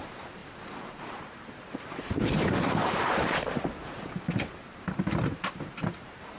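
Canvas tent fabric rustling loudly for about a second, then a few short scuffs and knocks as boots step out of the tent onto ground covered in dry leaves.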